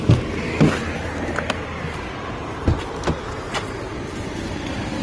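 A few short knocks and bumps, the loudest about half a second in, as someone climbs into a car's front seat and moves about the cabin, over steady background noise.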